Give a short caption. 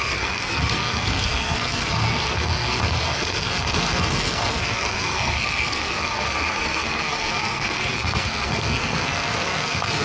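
LEGO 60337 Express Passenger Train running on plastic track: a steady whine from its small electric train motor over a low rumble of the wheels, with scattered clicks as they cross the track joints.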